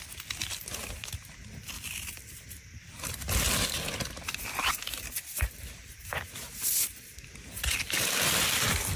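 Rocks being handled and pried out of wet dirt by hand: scraping and crunching of soil and gravel, with a single sharp knock a little past halfway and longer scrapes near the middle and near the end.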